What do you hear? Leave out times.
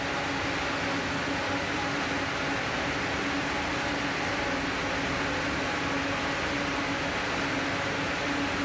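Ring spinning frames running: a steady, loud machine drone with a low hum and an even hiss.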